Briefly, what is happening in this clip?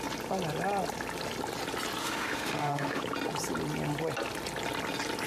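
Palm nut sauce simmering over low heat in a metal pot, a steady bubbling hiss from the oily sauce now that its foam has gone and the fat has risen. A wooden spoon moves through it.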